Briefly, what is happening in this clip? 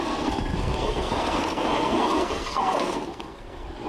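Brushless electric motor of an FTX Ramraider 1/10 RC monster truck being driven, its whine rising and falling with the throttle.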